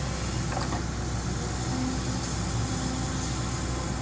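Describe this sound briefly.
Tracked excavator's diesel engine running steadily under load while it digs and loads soil.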